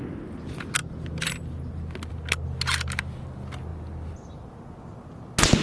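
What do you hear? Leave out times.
Remington 700 ADL bolt-action rifle in .30-06.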